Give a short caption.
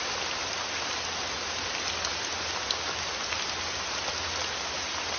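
Steady rain falling on lake water: an even hiss with scattered sharper drop ticks.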